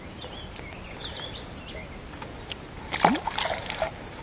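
A small bass tossed back into the water, landing with a single sharp splash about three seconds in, followed by a little sloshing and rattle.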